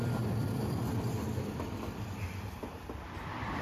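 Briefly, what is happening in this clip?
Articulated low-floor streetcar rolling round a sharp street curve.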